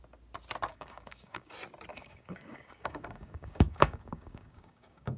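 Hard clear plastic packaging tray being handled: scattered clicks, taps and crinkles, with two sharper knocks about four seconds in.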